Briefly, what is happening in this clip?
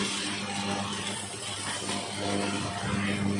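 Rice vermicelli sizzling in a wok as a wooden spatula tosses and scrapes it, over a steady low mechanical hum.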